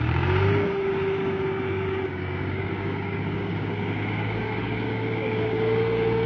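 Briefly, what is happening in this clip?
Massey Ferguson 260 tractor's three-cylinder diesel engine labouring under a heavily loaded trolley.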